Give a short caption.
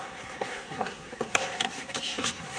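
Theatre audience reacting with cheering and laughter, dotted with scattered claps and the knock of actors' footsteps on the stage floor, in a large hall.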